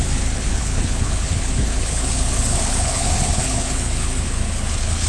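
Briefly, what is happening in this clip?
Steady low drone of a food truck's kitchen exhaust fans running.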